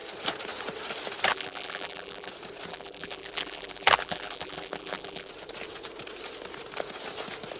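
Two male sand gazelles fighting: a few faint, sharp knocks of their horns clashing, the loudest about four seconds in.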